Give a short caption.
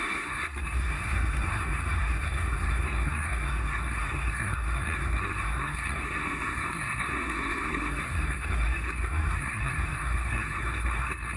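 Tractor-pulling engine running loud, heard from a camera mounted on the roll cage.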